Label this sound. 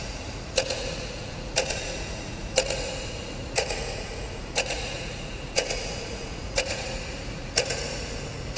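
clock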